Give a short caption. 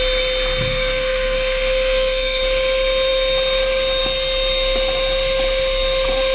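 Portable rechargeable handheld vacuum cleaner switched on.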